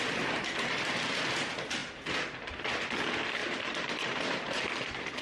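Plastic carrier bags of groceries rustling and crinkling as they are lifted and handled: a loud, dense crackle full of sharp crinkles.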